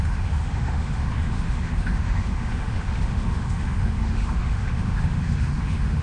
Oakwood Cemetery, Austin, TX, USA - Cemetery Irrigation Duct 2
Recorded with a pair of DPA 4060s and a Marantz PMD661
1 November 2015